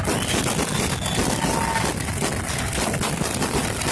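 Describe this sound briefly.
Aerial fireworks going off one after another: dense crackling and popping with bangs packed close together, without a break.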